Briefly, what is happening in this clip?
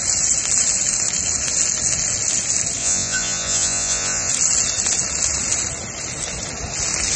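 Meat sizzling in a hot cast iron skillet over a wood fire, a steady hiss that starts suddenly as the meat goes into the pan.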